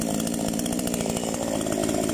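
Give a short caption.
Black Bull 58cc chainsaw's two-stroke engine running steadily.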